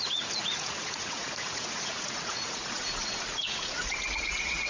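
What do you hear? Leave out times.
A waterfall's steady rush of water, with small birds chirping and trilling over it again and again.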